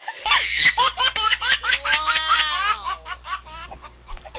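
Laughter, most like a baby's, in quick repeated bursts with a long rising-and-falling squeal in the middle. It starts suddenly about half a second in, over a low steady hum.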